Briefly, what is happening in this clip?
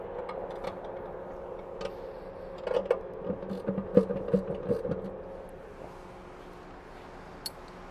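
Ratchet and spanner loosening the steel bolts of a concrete mixer's rear belt scraper.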